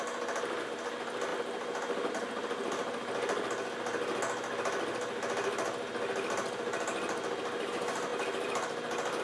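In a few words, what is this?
milling machine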